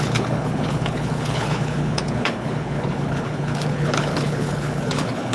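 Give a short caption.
Wood-fired chicken rotisserie by a street: a steady sizzling, crackling hiss with traffic behind it, and scattered sharp metal clicks and clacks from tongs, scissors and spits as roast chickens are pulled and cut.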